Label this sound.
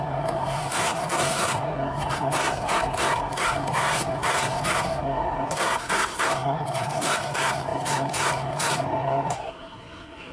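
airbrush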